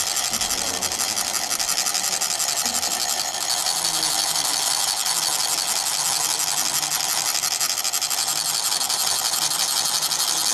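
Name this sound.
chak-pur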